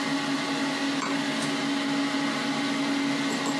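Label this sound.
shower valve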